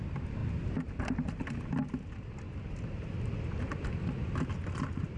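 Wind buffeting the microphone, with scattered wet slaps and clicks as small fish are picked up and dropped onto wet concrete during sorting.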